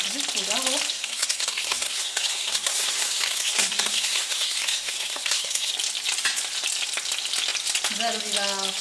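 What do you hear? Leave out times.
Meatballs sizzling steadily as they fry in shallow oil in a nonstick frying pan, with short scrapes and clicks of a metal slotted spatula turning them and lifting them out.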